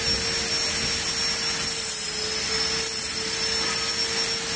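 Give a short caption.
A steady, loud rushing noise with a faint steady hum running through it.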